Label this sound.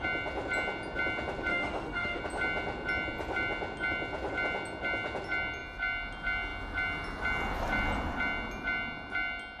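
crossing bell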